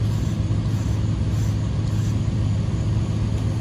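A steady, low mechanical hum without change.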